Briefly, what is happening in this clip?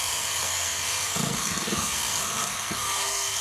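Handypiece Pro portable sheep-shearing handpiece running steadily with a constant buzzing hum as its comb and cutter clip dirty wool from around a sheep's tail and crutch.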